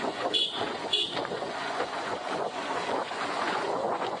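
Steady wind rush and road noise from a moving motorbike on a brick road, with two short high horn beeps about half a second apart around a second in.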